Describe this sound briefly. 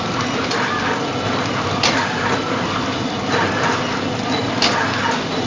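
Powder packing machine running.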